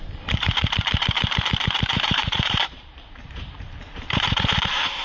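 Airsoft gun firing on full auto, about ten shots a second, in a long burst of over two seconds and then a second, shorter burst near the end.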